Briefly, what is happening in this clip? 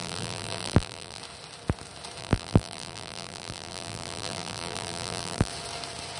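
Stick-welding (MMA) arc burning an electrode from a MOSFET inverter welder set to maximum current: a steady crackling sizzle with six irregular sharp pops.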